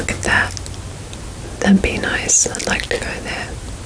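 Soft, close-miked whispering in two short phrases, with a few sharp clicks among them.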